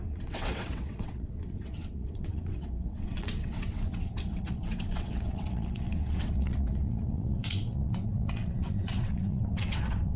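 Light, irregular clicks and rustles of a sandwich being put together by hand, bread and ham being handled at a kitchen counter, over a low steady hum.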